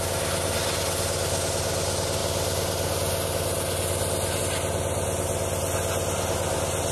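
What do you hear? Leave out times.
Engine-driven portable pressure washer running steadily, its engine drone under the hiss of the high-pressure water jet striking the riveted steel plate of a locomotive boiler.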